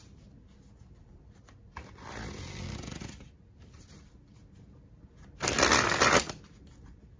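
A deck of USPCC playing cards being spread and closed in flourishes: soft rustles of cards sliding over one another, with a much louder rush of cards about five and a half seconds in.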